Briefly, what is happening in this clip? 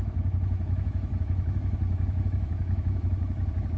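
ATV engine running steadily at an even speed, without revving.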